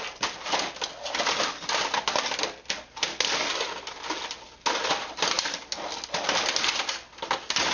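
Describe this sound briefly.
Heavy Wesco leather boots stomping and grinding on a wrecked 1980s word processor: its plastic housing and parts crack and crunch under the soles, with broken pieces clattering on a concrete floor in rapid, irregular strikes.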